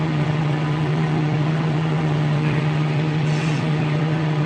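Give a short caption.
A steady low mechanical hum.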